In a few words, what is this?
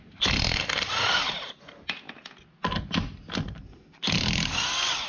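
impact wrench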